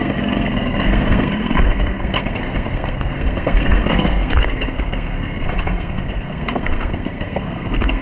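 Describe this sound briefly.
Off-road motorcycle engine running at low revs, picking up and falling back with throttle blips during a slow descent over rocks. Sharp knocks and clatter.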